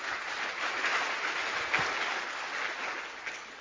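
Audience applauding at the end of a talk, swelling quickly, holding, then fading away near the end.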